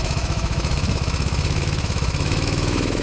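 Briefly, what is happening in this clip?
Rental go-kart's small engine running close by, heard from the driver's seat.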